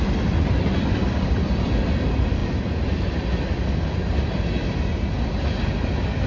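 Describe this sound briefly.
Freight cars of a mixed freight train rolling past over a grade crossing: a steady, loud rumble with the clickety-clack of wheels over the rails.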